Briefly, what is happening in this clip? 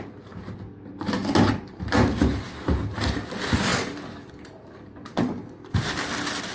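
A cardboard shoebox with clear tape across it being handled and opened, giving irregular scrapes, taps and clicks.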